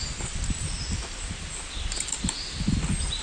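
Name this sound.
bird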